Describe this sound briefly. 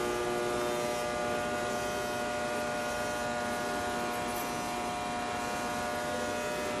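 Steady electrical hum of high-power shortwave broadcast transmitter equipment, a stack of many steady tones over a low hiss.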